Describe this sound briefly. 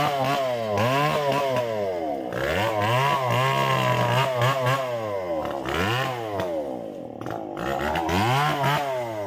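Two-stroke chainsaw engine revved in repeated bursts.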